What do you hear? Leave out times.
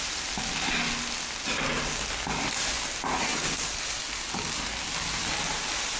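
Chicken fried rice sizzling in a steel wok while a wooden spatula stirs, tosses and scrapes it at irregular moments. The rice is being fried through in the last minutes of cooking.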